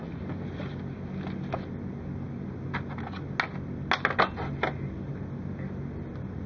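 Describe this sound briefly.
Sharp clicks and clacks of a hard clear plastic box and separator being handled and set down on a workbench. A few scattered clacks come first.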